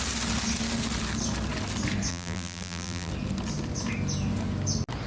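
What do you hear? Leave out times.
Soft rustling of plastic food-prep gloves and a soft wrap being handled, with a few short bird chirps in the background.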